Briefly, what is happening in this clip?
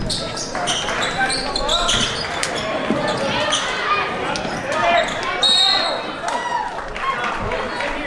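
Basketball being dribbled on a hardwood gym court, with short sharp bounces, over continuous chatter and calls from players and spectators in the gym.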